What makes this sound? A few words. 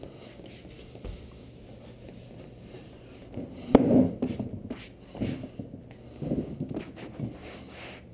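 table wiping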